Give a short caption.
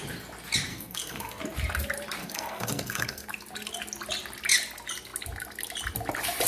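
Water splashing and dripping, an uneven run of small splashes and taps rather than a steady flow.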